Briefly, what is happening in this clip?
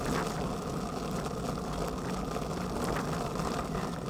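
Steady rumble and rattle of a bicycle rolling over asphalt, picked up through a camera mounted under the handlebar.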